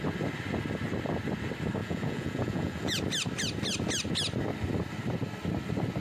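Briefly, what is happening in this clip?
Steady rushing noise, like air blowing across the microphone.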